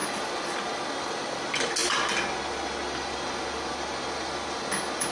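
Homemade automated brass annealer at work: brass rifle cases clink and rattle as the wheel carries them along and drops them, a short cluster of metallic clicks about one and a half seconds in and a fainter pair near the end, over a steady hiss from the torch flame.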